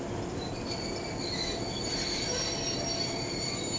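Locomotive brakes squealing on the wheels as it slows to a stop: a high, thin squeal of several pitches that starts about a second in, over a steady low rumble in the cab.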